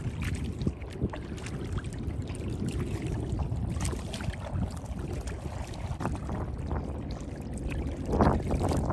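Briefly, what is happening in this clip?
Paddling an Oru Haven TT folding kayak: water swishing and splashing around the paddle and hull.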